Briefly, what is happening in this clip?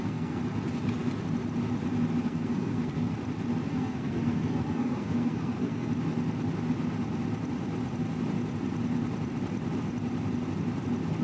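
Steady low background hum with a constant pitched drone, unchanging throughout.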